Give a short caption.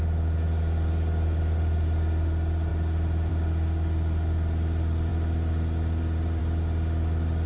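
Cessna 172's piston engine and propeller droning steadily in flight, heard from inside the cockpit, with an even low hum that holds its pitch and loudness throughout.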